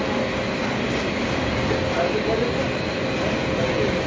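Steady, dense workshop background noise, a continuous rumble and hiss with faint voices mixed in.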